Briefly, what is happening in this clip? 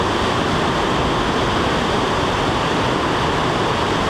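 Steady rushing wind noise over a wing-mounted camera on an aerobatic biplane in flight, with the engine and propeller droning faintly underneath.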